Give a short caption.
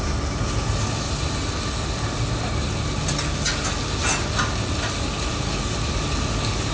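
A steady hum of kitchen equipment.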